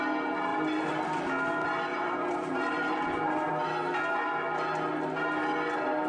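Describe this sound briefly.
Five bronze church bells of a six-bell peal tuned in E-flat, all but the fourth, swinging electrically in a full solemn peal. Their overlapping strokes blend into a dense, continuous clangour with no pause.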